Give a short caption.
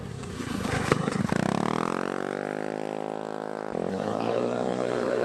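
Yamaha Zuma 125 scooter's single-cylinder four-stroke engine run hard, its note rising as it accelerates and dropping off each time the rider backs off for a turn, over and over.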